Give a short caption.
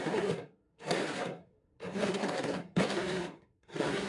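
Cordless DeWalt reciprocating saw cutting through the sheet steel of a pickup tailgate, run in about seven short bursts with brief pauses between.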